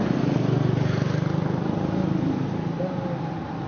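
An engine running steadily, a continuous low pulsing hum.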